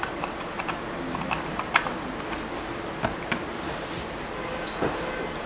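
Light clicks and taps of hard plastic drone battery packs (DJI Phantom 4) being handled on a glass tabletop, with a few sharper clicks standing out about one and a half seconds in and near the end.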